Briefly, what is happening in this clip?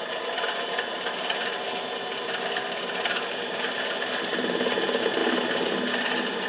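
Benchtop mini lathe switched on and running, its motor and gears whining steadily, while a cutting tool scrapes against a spinning titanium bar.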